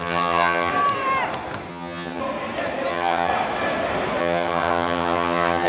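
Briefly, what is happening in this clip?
Basketballs bouncing on a hardwood court, with sharp scattered thuds, under the steady chatter of many voices from players and the crowd in a large indoor arena.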